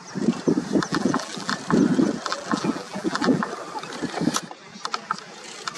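Lions feeding on a buffalo carcass: irregular chewing and tearing with sharp crunching clicks, busier in the first half.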